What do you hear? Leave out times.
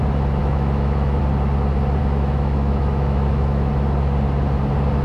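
Cessna light aircraft's engine and propeller droning steadily as heard inside the cabin, a constant low hum with no change in pitch or loudness.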